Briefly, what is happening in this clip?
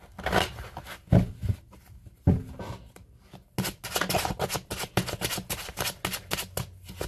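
Tarot deck being shuffled by hand.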